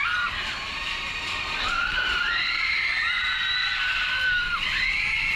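Several people screaming together: long, high, held screams that overlap and rise and fall over a steady rumble.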